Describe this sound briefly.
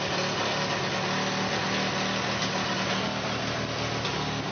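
Polaris Sportsman ATV engine running at a steady, high idle that is pretty rough, which the mechanic puts down to an aftermarket carburetor fitted with its vents blocked off.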